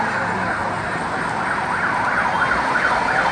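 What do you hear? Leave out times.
Emergency vehicle siren wailing over city traffic noise.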